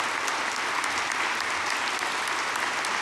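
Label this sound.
audience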